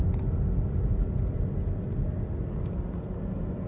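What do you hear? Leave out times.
Car driving down a winding road, heard from inside: a steady low rumble of road and wind noise.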